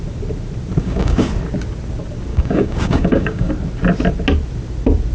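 Light, irregular clicks, taps and scrapes of fingers handling a small circuit board, feeling its board-to-board connector into place on a camera mainboard.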